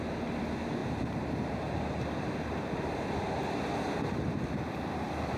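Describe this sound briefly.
Wind buffeting the microphone: a steady low rush that turns gusty.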